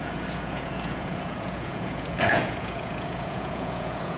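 A truck's engine running steadily at a distance, with one sharp knock about halfway through.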